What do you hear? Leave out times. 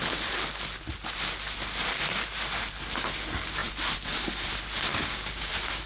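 Bubble wrap being handled and pulled open by hand, crinkling and rustling with irregular crackles throughout.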